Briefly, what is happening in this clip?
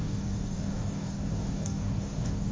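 Steady low machine hum of background room noise, with a few faint clicks.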